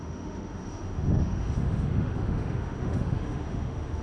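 City street traffic: a motor vehicle's engine rumbling close by, with one brief louder thump a little over a second in.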